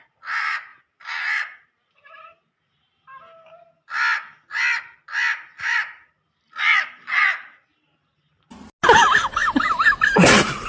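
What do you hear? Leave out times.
Short, harsh animal calls in runs of two to four, with a few higher, chirping calls between them. It opens with two knocks over a background hiss and ends in loud clattering with a sharp knock.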